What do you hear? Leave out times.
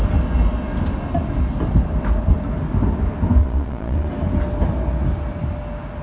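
Siemens-Duewag articulated tram of the Sheffield Supertram passing close by on a curve: its wheels rumble on the rails, with scattered clicks and a faint steady hum.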